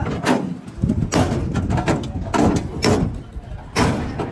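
A series of heavy knocks, five strong strikes at uneven intervals, each with a short ring after it.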